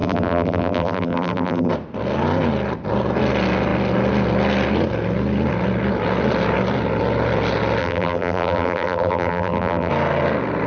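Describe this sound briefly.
Grand Prix racing hydroplane's engine running hard as the boat planes across the water, a loud steady drone.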